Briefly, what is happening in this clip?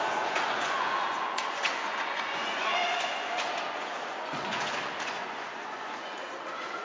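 Ice hockey game in play: skates scraping, sticks clacking and the puck thudding against the boards in scattered sharp knocks.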